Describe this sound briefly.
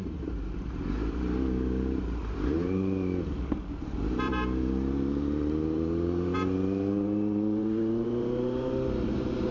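Kawasaki Z900 inline-four engine under way. It is blipped a couple of times.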